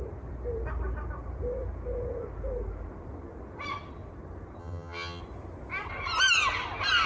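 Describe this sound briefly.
Outdoor birds calling.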